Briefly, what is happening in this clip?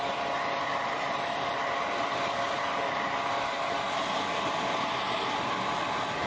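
Handheld hair dryer running steadily on a wet puppy's fur, its fan noise carrying a steady whine.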